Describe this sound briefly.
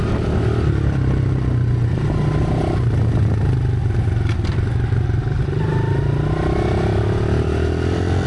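Honda CRF110F's small single-cylinder four-stroke engine running as the bike is ridden, its pitch rising and falling with the throttle, with some rattling over it.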